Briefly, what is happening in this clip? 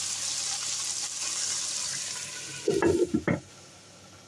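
Ground meat with onions and spices sizzling in a frying pan, starting after a short silence.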